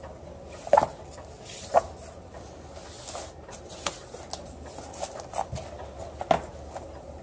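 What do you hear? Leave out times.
Old paper magazines being handled and moved about on a wooden floor: soft rustling with a few sharp taps scattered through, four of them standing out.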